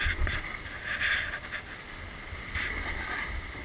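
Snow hissing under a rider's edges in repeated turns down a slope, a swish about every one and a half seconds, over wind rumbling on the microphone. A knock and thump come about half a second in.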